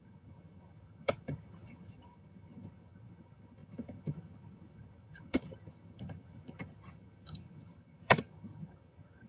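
Irregular typing and clicking on a computer keyboard: a dozen or so scattered taps of uneven strength, the loudest about eight seconds in.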